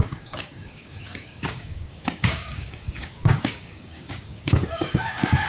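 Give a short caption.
A basketball bouncing on hard dirt ground, giving irregular sharp thumps.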